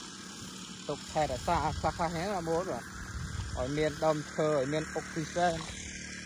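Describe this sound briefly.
A man talking in short phrases with pauses, close to the microphone.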